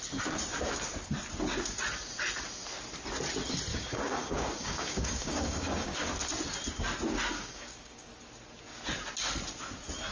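Husky puppy whining and making short vocal noises as it runs about, with scuffling paws and scattered thumps and knocks throughout.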